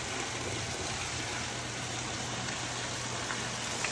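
Steady rush of clean water running from a hose through a rug, over the low, even hum of the pump that draws the water through it.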